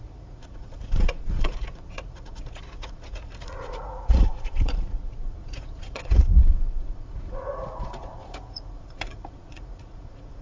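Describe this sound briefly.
Great tits at a wooden seed feeder: a few faint, thin high calls, with several dull thumps and knocks from the birds landing on and pecking at the tray.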